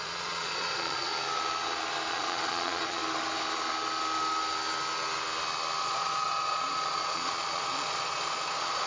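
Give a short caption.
Radio-controlled scale model Westland Lynx helicopter flying in low and close, with rotor noise and a steady high whine from its drive.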